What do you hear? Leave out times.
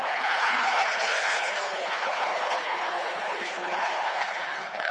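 Outlaw Compact race cars running at racing speed.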